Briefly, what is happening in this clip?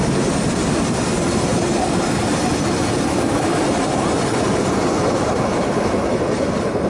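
Passenger coaches of a steam-hauled train rolling past on a curve: steady rumble and clatter of wheels on rail, with a faint thin high squeal from the wheels on the curve.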